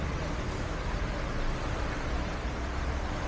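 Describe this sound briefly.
Busy city street traffic.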